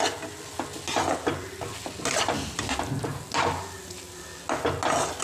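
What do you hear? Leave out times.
A stainless steel spatula stirring a thick frying masala paste in a nonstick pan, scraping and tapping against the pan in quick irregular strokes over a light sizzle.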